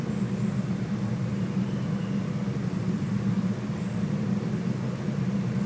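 Steady low hum with no distinct events.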